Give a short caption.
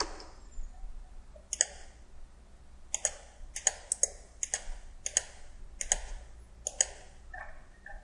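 Computer mouse buttons clicking repeatedly at an irregular pace, often in quick pairs and short runs.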